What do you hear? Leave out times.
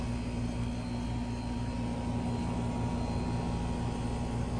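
RunTru central air conditioner condensing unit running: a steady hum from the compressor and condenser fan.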